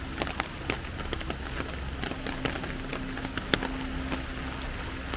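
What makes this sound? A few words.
rain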